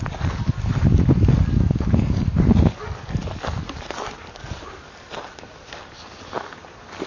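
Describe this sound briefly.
Footsteps crunching irregularly through dry grass and brush as people walk over rough ground.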